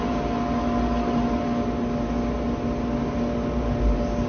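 Steady machine hum with a low rumble, holding two even tones throughout, like a restaurant's ventilation or refrigeration running.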